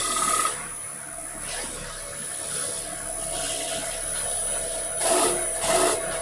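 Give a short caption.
Wood lathe running, with a steady high whine, while the spinning wooden plate is worked. A rasping scrape swells and fades in waves.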